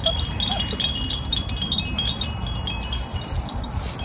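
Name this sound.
puppy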